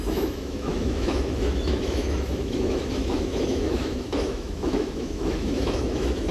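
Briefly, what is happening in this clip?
Diesel multiple unit train running past along the platform: a steady rumble of wheels on rail, with repeated clicks over the rail joints and a few brief high-pitched wheel squeals.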